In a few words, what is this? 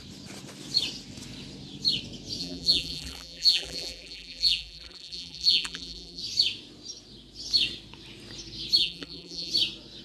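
bird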